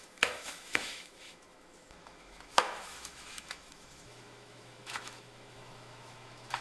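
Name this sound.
doughnut tearing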